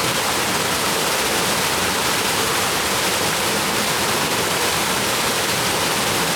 Soundscapes > Nature
Ambiance Waterfall Moihnos Cascata do Limbo Loop Stereo
Waterfall - Close Recording - Loop Recorded at Cascata do Limbo, São Miguel. Gear: Sony PCM D100.
ambience, azores, cascatadolimbo, creek, environmental, fieldrecording, flow, forest, loop, moinhos, natural, nature, park, portugal, relaxation, river, saomiguel, soundscape, stereo, stream, water, waterfall